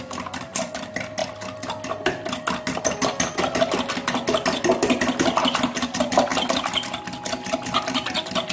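Fork beating eggs and sour cream in a glass bowl: rapid, even clinking of the metal fork against the glass.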